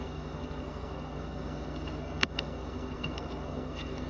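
Steady low mechanical hum of a small motor on a bass boat, with one sharp click about two and a half seconds in.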